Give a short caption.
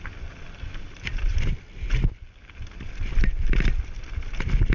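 Mountain bike riding fast down a rough dirt trail: a steady low rumble of wind and tyres on the ground.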